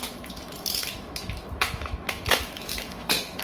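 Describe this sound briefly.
Plastic packaging crinkling and small plastic Beyblade parts clicking as they are handled.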